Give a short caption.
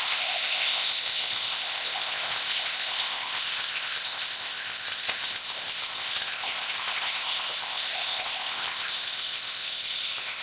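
A wooden spatula stirs and scrapes a spiced pork mixture in an aluminium pressure cooker, with small knocks against the pot over a light sizzle.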